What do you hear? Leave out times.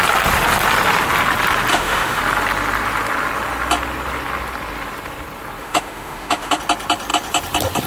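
Bicycle tyres crunching and hissing over packed snow, fading as the bike slows.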